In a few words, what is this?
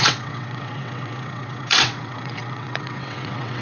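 typewriter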